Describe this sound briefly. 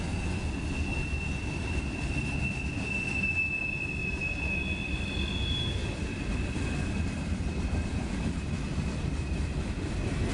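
Freight cars of a CSX mixed freight train rolling past: a steady, loud rumble of steel wheels on rail.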